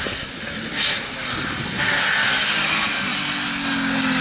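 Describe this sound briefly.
Rally car engine running over a steady noisy hiss.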